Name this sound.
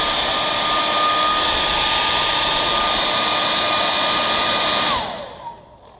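hair dryer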